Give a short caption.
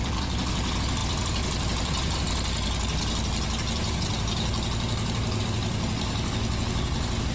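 2012 Harley-Davidson Seventy-Two Sportster's 1200 cc air-cooled V-twin idling steadily through its stock exhaust, echoing in a concrete parking garage.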